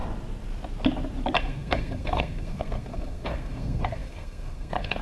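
Irregular light clicks and taps of the hard plastic parts of a Play-Doh Diggin' Rigs cutter toy being handled, starting about a second in with a quick run of a dozen or so clicks.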